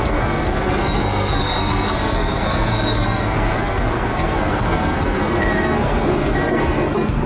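Steady rumble of a KiHa 261 series diesel railcar idling at the platform, heard through its open door. Near the end a sharp knock as the sliding passenger door starts to close before departure.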